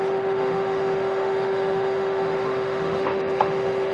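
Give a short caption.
Steady hum of a powered, idling CNC lathe with one strong steady tone. Light metallic clicks as gloved hands handle metal parts at the tool turret.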